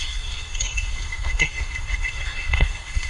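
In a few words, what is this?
bell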